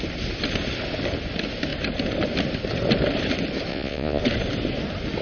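Dog sled running along a snowy trail behind a trotting team: a steady scraping rush of the runners over snow, with scattered light ticks.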